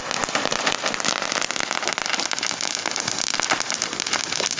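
Ground fountain firework spraying sparks with a rapid, irregular crackle of many small sharp pops.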